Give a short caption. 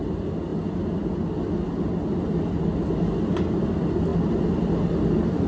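Compressed-air hiss of a gravity-feed automotive paint spray gun applying metallic paint, over the steady rush of spray-booth ventilation.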